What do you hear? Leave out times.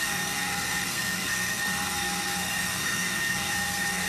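Electric stand mixer running steadily at high speed, whipping eggs to a pale foam for a sponge cake; its motor gives a constant whine.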